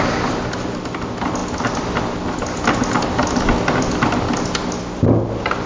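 Phillips screwdriver turning screws out of the plastic housing of a Hayward pool vacuum: a run of small irregular clicks and ticks from the screwdriver and screws, with one louder knock about five seconds in.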